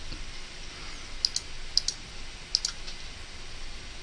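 A few light computer mouse clicks, mostly in pairs, starting about one and a half seconds in and ending near three seconds, over faint room hiss.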